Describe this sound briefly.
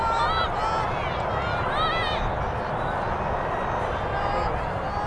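Girls' voices calling and shouting during lacrosse play.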